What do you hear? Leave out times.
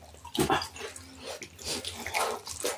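Eating by hand: fingers squishing and mixing rice and curry on a plate, with chewing and lip smacks in a few short wet bursts.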